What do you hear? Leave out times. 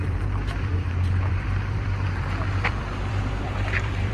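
Steady low rumble of outdoor background noise, with faint voices now and then.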